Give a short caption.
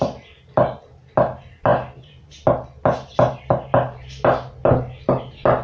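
Chef's knife chopping hard-boiled eggs on a wooden cutting board.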